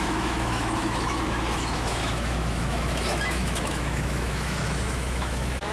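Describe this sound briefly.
Diesel engine of a Nissan Diesel six-wheel box truck running as the truck drives close by, a steady low drone with road noise.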